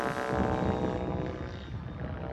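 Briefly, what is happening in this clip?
Electric OMPHOBBY M7 RC helicopter spooling up on its brushless motor, set to a 2050 rpm headspeed.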